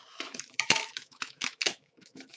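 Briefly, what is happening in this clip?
An Upper Deck Engrained hockey card box being unwrapped and opened by hand.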